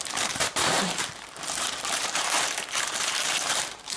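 Clear plastic zip-lock bag crinkling and rustling as hands pull its seal open and handle it, in irregular bursts with the loudest crinkle about a second in.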